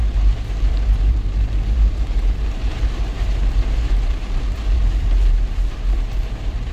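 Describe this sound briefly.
Car cabin noise while driving in heavy rain: a steady low engine and road rumble with a hiss of rain and wet tyres.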